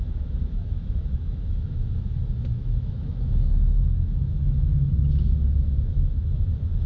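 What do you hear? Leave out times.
Low, steady rumble of a car driving through city streets, heard from inside the closed cabin.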